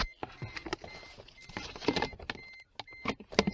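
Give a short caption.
Clattering knocks and rustling of a landing net and fishing gear being handled on the floor of an inflatable boat, with irregular sharp knocks.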